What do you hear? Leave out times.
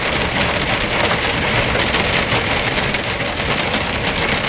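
Heavy rain beating steadily on a moving truck's windscreen and cab, heard from inside the cab as a dense, even patter.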